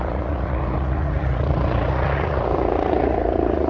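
Agusta A109 helicopter in flight: the steady beat of its main rotor with the whine of its turbines, growing a little louder about three seconds in.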